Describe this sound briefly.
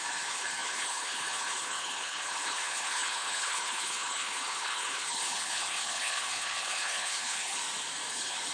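Bauer heat gun blowing steadily, melting beeswax into wood.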